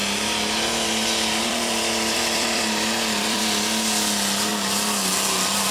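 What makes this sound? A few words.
tractor engine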